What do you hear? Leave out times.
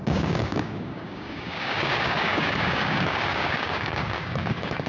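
Senatore Fireworks daytime display: aerial shells going off in an irregular string of loud bangs and booms, each trailing an echo.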